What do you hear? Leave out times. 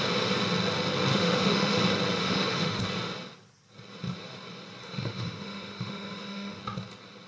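Shortwave static from a 1952 Saba Freiburg W2 tube radio being tuned between stations: a dense rush of noise with a steady hum.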